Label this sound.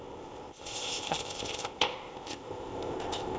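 aerosol spray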